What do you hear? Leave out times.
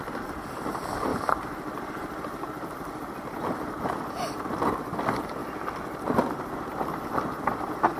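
Daelim Witty 100 scooter going downhill on a loose gravel forest road: tyres crunching and crackling over stones, with scattered clicks and rattles over a steady rumble of wind and riding noise.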